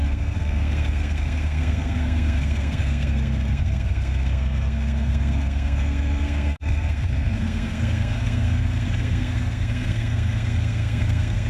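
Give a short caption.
Motorcycle engine running hard at track speed, its pitch rising and falling with the throttle and gear changes, mixed with heavy wind rush on the onboard microphone.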